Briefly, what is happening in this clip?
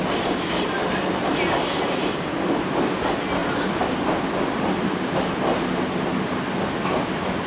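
Electric commuter train running, heard from inside the passenger car: a steady rumble of wheels on rail, with high-pitched wheel squeal.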